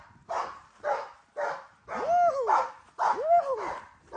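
American bully puppies barking in quick play barks, about two a second, many rising and falling in pitch, while they pull at a rope toy.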